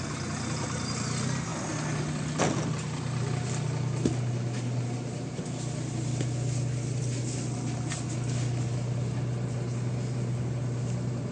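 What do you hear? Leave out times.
MAZ-107 city bus's diesel engine idling steadily, a constant low hum heard from inside the bus with the door open.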